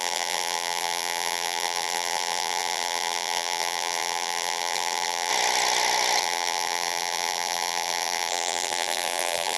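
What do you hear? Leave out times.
Parkside Performance 20 V cordless rotary hammer drilling with a 10 mm masonry bit into a rendered wall, running steadily.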